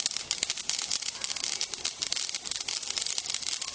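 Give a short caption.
Mustard seeds sizzling and spluttering in hot oil in a steel kadai: a dense, steady crackle of tiny pops, the tempering stage of the cooking.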